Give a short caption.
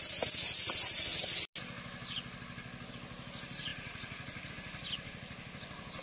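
Walnut and herb filling frying in a metal pan over a wood fire, stirred with a wooden spoon.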